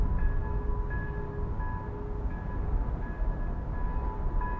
Binaural recording of city atmosphere on first Christmas Day.
Recorded with Soundman OKM on Sony PCM D-100